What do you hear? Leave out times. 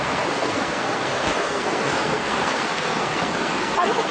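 Stream water rushing steadily.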